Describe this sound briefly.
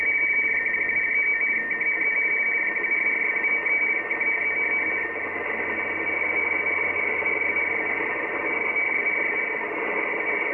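Shortwave radioteletype (RTTY) weather broadcast received on an Icom IC-7300 in USB: a steady two-tone data signal, the two tones high and close in pitch, over radio static hiss. The station is sending its RYRY test pattern and CQ call with its list of frequencies.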